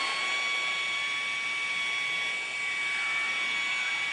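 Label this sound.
power tool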